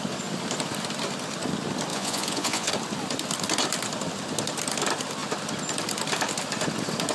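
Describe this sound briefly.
Ride-on miniature railway train rolling along the track: a steady rumble of small steel wheels on the rails, with irregular clicks and clacks throughout.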